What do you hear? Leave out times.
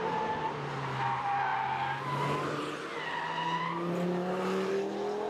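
Audi RS 3 Sportback's turbocharged 2.5-litre five-cylinder engine pulling hard uphill, its pitch rising and falling through the revs.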